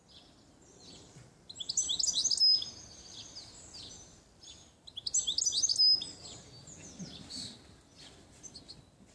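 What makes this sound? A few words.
goldfinch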